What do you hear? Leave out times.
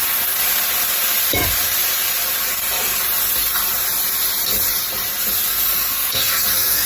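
Broccoli, tofu and egg sizzling in a hot wok as they are stir-fried.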